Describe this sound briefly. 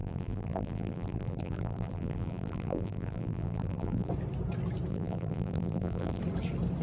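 River water lapping and splashing against a small fishing boat's hull, over a steady low hum.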